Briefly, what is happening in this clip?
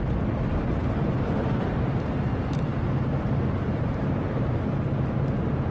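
Steady low engine rumble of a passing new-built bulk carrier, under a steady rushing hiss.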